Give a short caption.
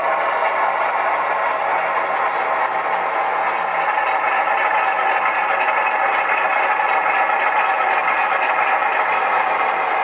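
Diesel engine sound from a DCC sound decoder in an Auscision NSWGR 43 class model locomotive, played through two 25x25x7 mm megabass speakers, running steadily.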